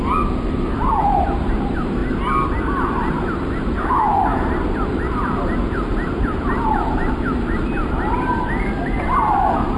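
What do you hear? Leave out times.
Wind blowing through trees and across the microphone, with birds calling over it.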